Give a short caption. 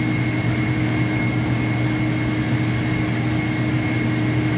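Cordless electric leaf blower running steadily, a strong rush of air with a constant whine, blowing dust out of a vacuum cleaner's dust cup and filter.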